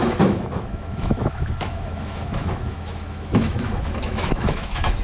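Plastic crab crates knocking and clattering as they are handled in a boat's hold, several separate clatters over a steady low machinery hum.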